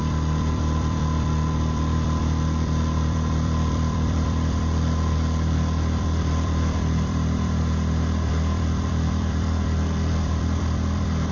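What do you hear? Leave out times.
Hangkai 6.5 hp four-stroke outboard motor running a small jon boat under way.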